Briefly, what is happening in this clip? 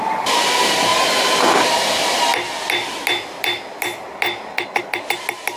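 A hammer tapping a small knife bolster on an anvil face.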